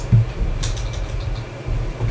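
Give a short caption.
Typing on a computer keyboard: irregular, scattered key clicks over a steady low room hum.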